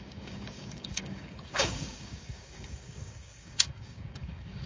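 A sudden swish that falls quickly in pitch about two seconds in, then a single sharp click near four seconds, over a low steady rumble.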